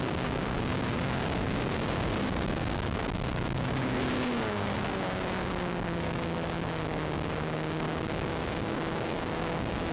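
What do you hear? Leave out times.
Parkzone T-28 Trojan RC plane's electric motor and propeller whining in flight over loud wind rushing past the onboard camera's microphone.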